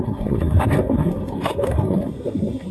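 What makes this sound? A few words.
scuba regulator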